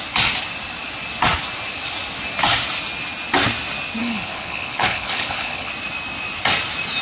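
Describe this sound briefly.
Chopping with a blade into wood.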